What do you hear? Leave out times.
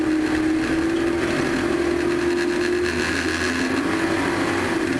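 Race truck engine running at racing speed.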